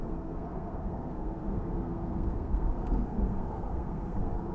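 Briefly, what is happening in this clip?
Steady low rumble of a moving vehicle heard from inside, with a faint steady hum and light knocks as it runs over bumps and an uneven surface.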